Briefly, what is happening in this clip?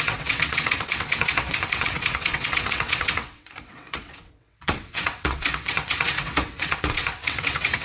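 Brother Deluxe 220 manual portable typewriter.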